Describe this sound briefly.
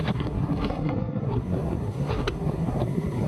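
Wind buffeting the microphone of a camera mounted on an electric motorcycle riding along at road speed.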